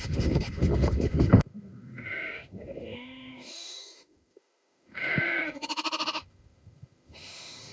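A loud rush of wind noise on the microphone cuts off abruptly at the start. Then small livestock bleat: about six wavering calls at different pitches, high and low, spread over several seconds.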